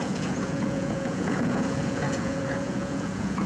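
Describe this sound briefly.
Kobelco SK200 hydraulic excavator's diesel engine running steadily under digging load.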